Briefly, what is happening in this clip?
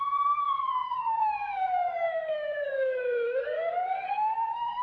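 A siren wailing.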